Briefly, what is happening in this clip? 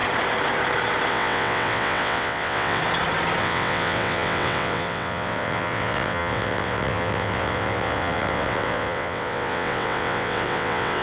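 Diesel engine of a 2006 Peterbilt 378 semi tractor idling steadily.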